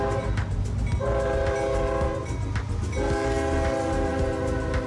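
CSX freight train's lead diesel locomotive passing close by, sounding its multi-chime air horn in repeated blasts: one ending about half a second in, a long one from about one to three seconds, and another starting about three seconds in. Under the horn, a steady low engine rumble and wheels clicking over the rails.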